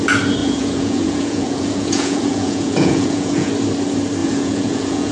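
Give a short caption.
Stainless steel cooking bowls knocking and clanking on a stove over a steady low hum: a few single knocks.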